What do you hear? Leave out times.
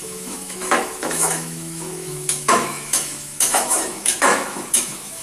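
A cooking utensil stirring chopped vegetables and cashews frying in a pan, with sharp, irregular scrapes and taps against the pan over a steady light sizzle.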